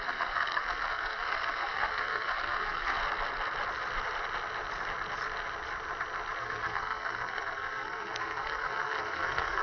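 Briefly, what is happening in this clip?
Align T-Rex 700 radio-controlled helicopter heard close up through a camera on its tail boom.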